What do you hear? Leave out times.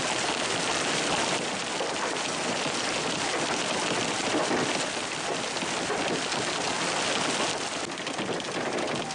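Hailstorm: a dense, steady patter of hailstones hitting the ground and grass.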